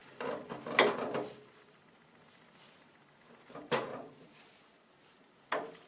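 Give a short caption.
Irregular clunks and clicks of metal parts being handled and fitted by hand on a Ford Model A engine as the distributor goes in, with some knocks coming in quick pairs.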